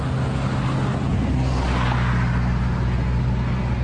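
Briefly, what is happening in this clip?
Road traffic: a steady low engine hum.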